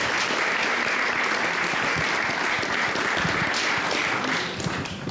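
Audience applauding, a dense steady clapping that dies away near the end.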